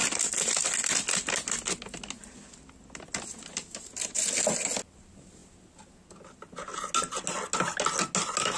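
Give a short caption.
Handling and crinkling of a paper-and-foil instant soup sachet as it is torn and tipped into a ceramic mug, with scattered light rustling and clicks.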